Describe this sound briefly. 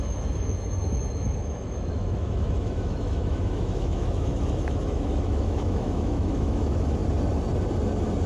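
Freight train passing close.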